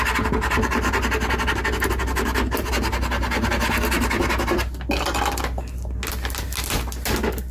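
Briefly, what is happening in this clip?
Sticky transfer tape being peeled off a vinyl decal on a plastic bucket: scattered crackles and taps.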